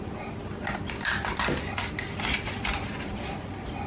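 Kitchen knife cutting up a raw rabbit on a plastic cutting board: a scatter of short clicks and knocks as the blade cuts through the small bones and strikes the board, most of them bunched in the middle of the clip.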